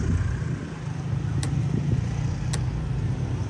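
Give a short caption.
Motor scooters riding slowly past at close range: a steady low engine rumble.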